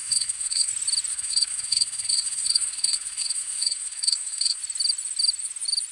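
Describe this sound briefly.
Night insect chorus of crickets.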